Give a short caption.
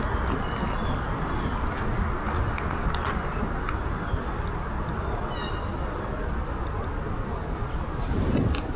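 Insects trilling in a steady high-pitched drone over a low background rush.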